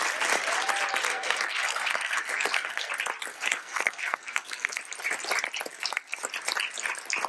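Audience applauding: dense clapping at first that thins into more scattered, separate claps toward the end.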